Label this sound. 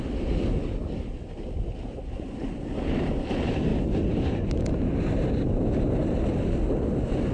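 snowboard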